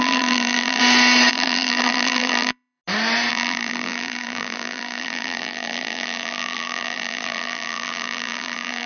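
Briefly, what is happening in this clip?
Electric countertop blender grinding soaked dates, figs, almonds and cardamom in their soaking water. After a few faint clicks.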